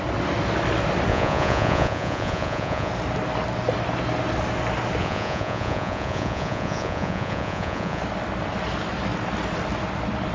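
Steady low drone of a small chemical tanker's diesel engine as the ship passes close by, with a faint steady whine above it. The drone is mixed with the rushing of its bow wave and wind on the microphone.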